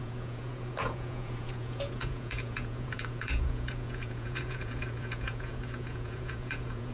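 Scattered light clicks and taps of small metal screws and tools as hands work on an opened Seagate Barracuda 7200.11 hard drive, the sharpest tap about 3 seconds in, over a steady low hum.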